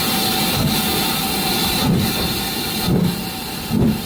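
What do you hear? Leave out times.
Steam locomotive sounding a short whistle.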